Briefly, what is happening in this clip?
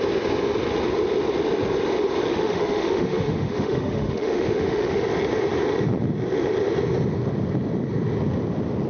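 Steady rolling rumble of longboard wheels on asphalt, mixed with wind rushing over the microphone.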